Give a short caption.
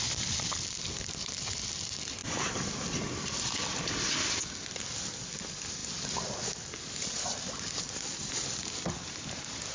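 Campfire crackling with scattered sharp pops, and pork fat (salo) sizzling as it roasts over the flames.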